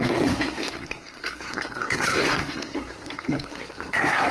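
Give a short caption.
Fish and potato curry being stirred with a spoon in a metal pot: wet sloshing and scraping in uneven bursts.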